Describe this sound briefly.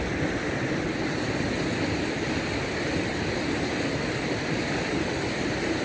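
Whitewater rapids rushing steadily over rocks and ledges, a continuous even roar of moving water.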